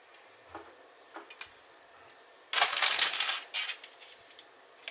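A plastic tube being handled and cut to length. There are a few light clicks and taps, then about a second of loud crackling plastic noise a little past halfway, with a shorter burst just after.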